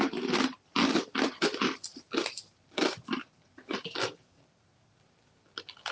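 Two people chewing mouthfuls of hard, extra-crunchy fried falafel-flavoured snack sticks: a quick, irregular run of crunches that thins out and stops after about four seconds.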